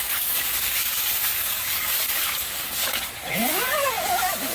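The tent's fabric inner door rustling and flapping as it is unrolled and fastened across the doorway. Near the end a brief pitched sound rises and then falls.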